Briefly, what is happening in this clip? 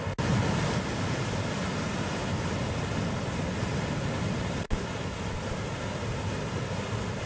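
Floodwater pouring through a dam's opened spillway gates.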